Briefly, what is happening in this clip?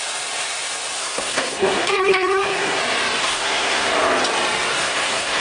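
Oxy-fuel cutting torch hissing steadily as it cuts through the steel wall of a diesel tank.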